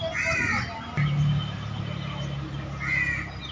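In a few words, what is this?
crow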